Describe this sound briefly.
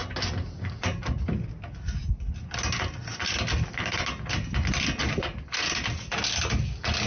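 Metal clicks and knocks as aluminium solar racking rails and a splice bracket are fitted together by hand.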